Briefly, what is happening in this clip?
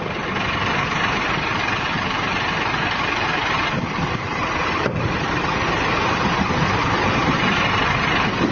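Steady engine noise of a heavy armoured military vehicle running.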